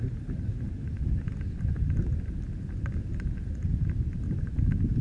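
Steady low rumble of wind and water noise on a camera mounted on the bow of an inflatable boat, with scattered faint ticks throughout.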